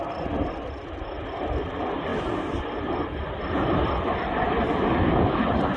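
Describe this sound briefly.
Jet engine noise from a formation of USAF Thunderbirds F-16 Fighting Falcons flying past.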